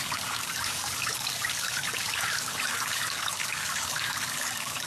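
Water from a small garden pond waterfall trickling and splashing steadily into the pond.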